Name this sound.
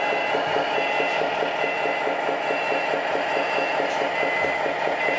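RC truck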